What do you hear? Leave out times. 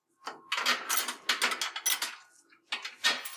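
Metal clattering and clinking as a steel conveyor crossbeam and its bolt hardware are handled and fitted.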